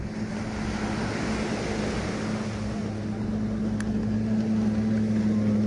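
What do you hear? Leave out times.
A motorboat engine running with a steady low hum that slowly grows louder, over an even hiss.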